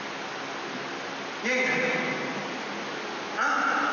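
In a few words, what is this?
male speech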